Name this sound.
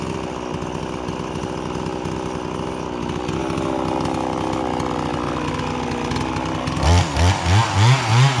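chainsaw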